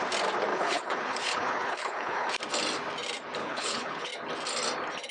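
Ratchet chain load binder being cranked tight on a tie-down chain, a fast run of metallic ratchet clicks with the chain rattling.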